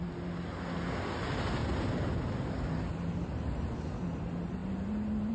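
Ocean surf washing over rocks below a cliff, swelling to its loudest about two seconds in. A faint low motor hum runs underneath and rises a little in pitch near the end.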